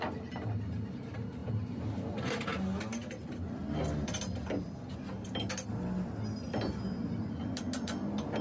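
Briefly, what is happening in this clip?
Metal clicks and knocks as a crankshaft is fitted and clamped in a lathe chuck.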